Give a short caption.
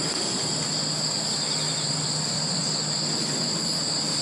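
Steady high-pitched insect chorus, holding two constant pitches without a break.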